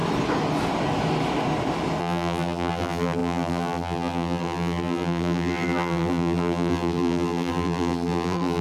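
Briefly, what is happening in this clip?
Jet engines of a Cebu Pacific Airbus A320 running steadily as the airliner moves along the runway, an even rushing noise with a constant low hum underneath.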